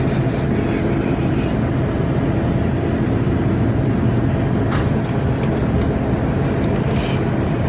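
Steady low hum of a store's refrigerated drinks cooler, with two sharp clicks in the second half as aluminium energy-drink cans are handled on the shelf.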